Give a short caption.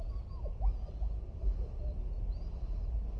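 Wind buffeting a small action-camera microphone, a steady low rumble.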